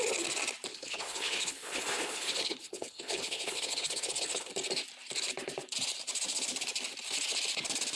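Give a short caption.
Olive wood being sanded by hand with abrasive paper: a scratchy rubbing hiss from back-and-forth strokes, with a few short pauses.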